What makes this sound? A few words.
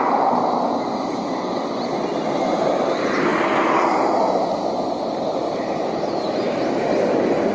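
traffic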